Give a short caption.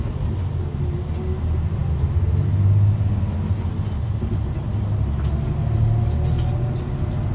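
Bus engine and road rumble heard from inside the cabin.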